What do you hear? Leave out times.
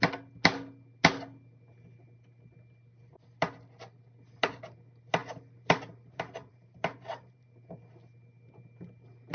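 Global chef's knife cutting through giant funnel mushroom stems and caps, each stroke ending in a sharp tap on a plastic cutting board.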